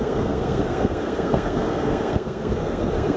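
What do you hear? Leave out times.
Steady rushing of air buffeting the microphone, with no distinct strokes or tones.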